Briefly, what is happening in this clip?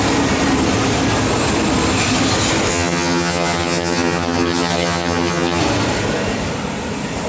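Train of SBB passenger coaches running past close by, a loud steady rumble of wheels on rail.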